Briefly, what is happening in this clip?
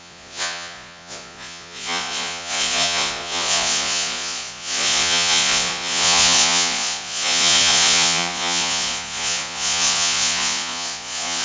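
Paint roller on an extension pole rolling paint onto a wall.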